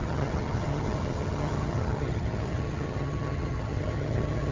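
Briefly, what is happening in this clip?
Truck cab interior while driving at a steady speed: a constant low engine and road drone with a faint steady whine over it.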